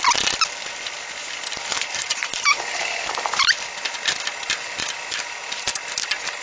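Small metal clicks and brief squeaks as washers and nuts are fitted onto the terminal studs of a milliamp gauge and tightened with a small wrench.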